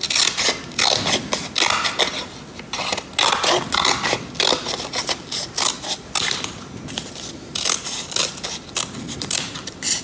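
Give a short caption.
Scissors making short snips through thin printed packaging card, with the rustle and crinkle of the card being handled and bent.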